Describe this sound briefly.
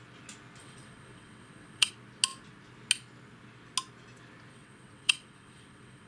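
Relays in a Teplocom ST-400 voltage stabilizer clicking irregularly, sometimes several in quick succession, as the unit switches its transformer taps.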